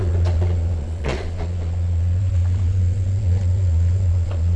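Excavator's diesel engine running steadily, a low even drone, with a sharp knock about a second in and a fainter one near the end.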